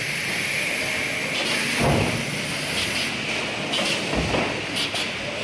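Stainless steel stamping production line running: a heavy thud from the press stroke about every two seconds, twice here, over steady machinery hiss.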